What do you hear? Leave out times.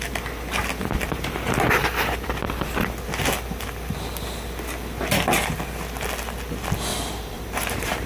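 Kittens scuffling and climbing inside a wire crate, making faint scattered rustles, scratches and light clicks on the bedding, cardboard box and wire.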